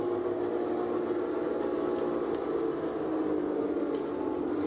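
Old lathe running, its three-phase motor and gear train giving a steady whine of several held tones over a low hum.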